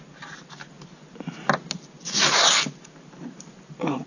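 Masking tape pulled off the roll in one ripping pull lasting a little over half a second, just past the middle. It is preceded by a few light knocks and rubs of hands pressing the tape onto the bus's sheet-metal roof edge.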